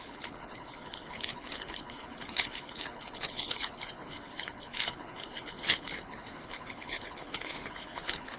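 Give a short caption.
Wrapper of a Panini football trading-card pack being torn open and handled, an irregular run of crinkling and crackling rustles with scattered sharper snaps.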